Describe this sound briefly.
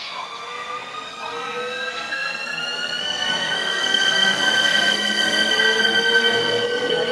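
ČD class 380 (Škoda 109E) electric locomotive pulling away.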